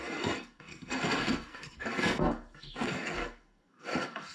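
A ceramic dinner plate being turned and slid on a wooden table, with a run of rubs and knocks and one sharper knock about two and a half seconds in.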